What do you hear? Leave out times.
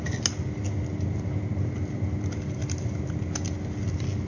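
Plastic drinking-straw petals being handled and fitted together: light clicks and rustles.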